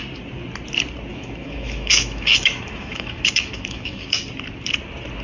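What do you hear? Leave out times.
Close-up eating sounds as fish is picked apart by hand and chewed: a scattering of small irregular clicks and crunches, with soft mouth sounds between them.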